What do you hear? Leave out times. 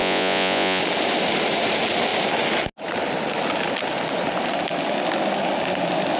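Chicken thighs and onions frying in a camping pot, a steady sizzle with scattered crackles and pops.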